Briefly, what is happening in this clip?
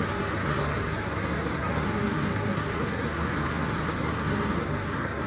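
Tractor diesel engine running steadily under load, driving a wheat thresher through its PTO shaft, with the thresher's drum churning as sheaves are fed in. A thin, slightly wavering whine sits above the engine.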